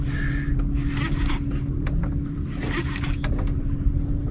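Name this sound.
fishing reel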